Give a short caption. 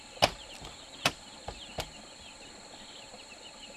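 Irregular sharp knocks of something striking wood.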